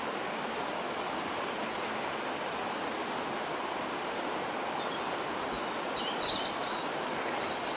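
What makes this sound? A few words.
bird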